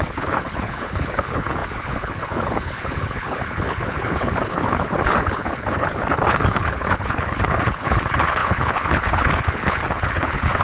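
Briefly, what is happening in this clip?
Wind and road noise from a moving car: a steady rushing that rises and falls, with wind buffeting the microphone.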